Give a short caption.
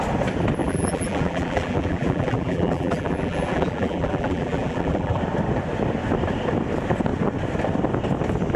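Tatra T3 tram running along its track, heard from inside the car: a steady rumble of wheels and running gear with occasional sharp clicks.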